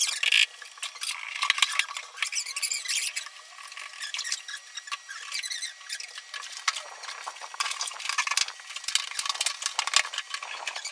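Busy, high-pitched clatter of flat-pack wardrobe assembly: many small clicks, scrapes and squeaks from panels, screws and tools being handled.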